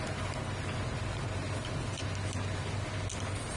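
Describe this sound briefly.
Light clicks and short rattles of small toy cars being handled and set down on a concrete floor.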